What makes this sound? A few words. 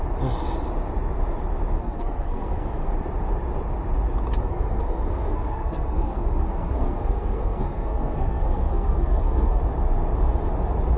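scooter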